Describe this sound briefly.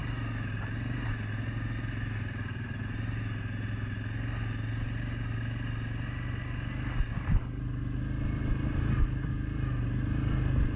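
Suzuki KingQuad 750 ATV's single-cylinder engine running steadily at trail speed, its pitch wandering a little with the throttle, with the machine clattering over a bumpy dirt trail.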